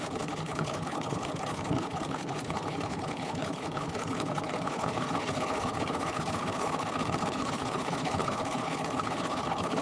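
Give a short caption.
Sewing machine running steadily at speed, stitching free-motion quilting through a padded mini quilt with the feed dogs down.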